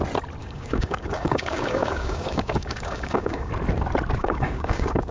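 Irregular light clicks and knocks of hands and parts being handled in a car's engine bay during a teardown, with two sharper knocks a little past the middle.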